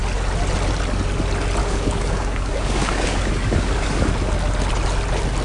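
Beach ambience: wind rumbling steadily on the microphone over the wash of sea surf.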